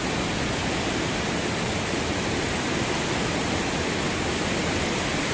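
Fast-flowing river water rushing over rocks, a steady even rush.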